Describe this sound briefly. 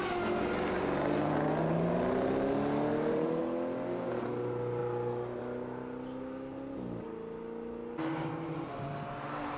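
High-performance car engines accelerating hard as cars pass, each pitch climb ending in a sudden drop at an upshift, about seven climbs in all.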